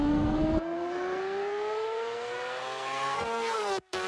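A 2023 BMW M1000RR's inline-four engine through an Akrapovic titanium header and SC Project slip-on exhaust, with no catalytic converter, revving steadily higher under acceleration. The pitch falls at a gear change about three and a half seconds in, and the sound cuts out for a moment just before the end.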